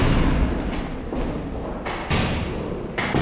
berlin, donaustraße: rathaus neukölln, bürgeramt, gang - the city, the country & me: neukölln townhall, citizen centre, hallway
the city, the country & me: february 18, 2013